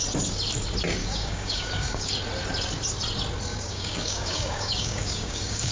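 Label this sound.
transmission part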